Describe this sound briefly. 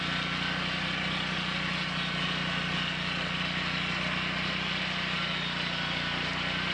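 Portable band sawmill's engine running steadily while the band blade cuts through a log. The sound swells slightly.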